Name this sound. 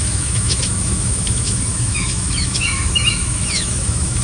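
birds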